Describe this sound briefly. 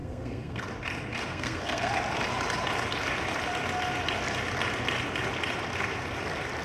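Audience applause.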